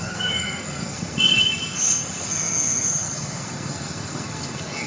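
Outdoor ambience: a steady low rumble under a thin, steady high insect-like drone. A few short, high, rising-and-falling calls come near the start and again in the middle.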